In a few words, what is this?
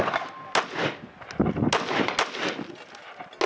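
rifle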